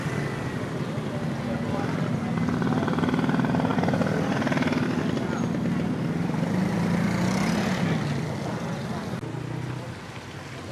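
An engine running steadily with a low drone. It grows a little louder in the middle and drops in level shortly before the end.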